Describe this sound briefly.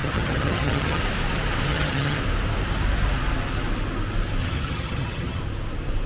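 Traffic on a wet road in the rain.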